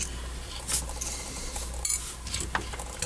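Small screwdriver turning out the screws of a pin-tumbler lock's tailpiece, with faint scattered metal clicks and ticks and one sharper click a little past halfway.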